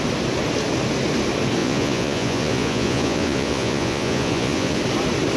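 Fast-flowing river water rushing, a steady even rush with no breaks.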